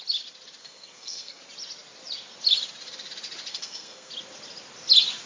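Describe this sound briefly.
Birds chirping faintly outdoors.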